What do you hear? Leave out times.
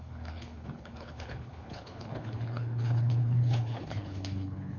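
Plastic bags handled and squished between the hands, one coated in shortening, the plastic crinkling in many small irregular crackles.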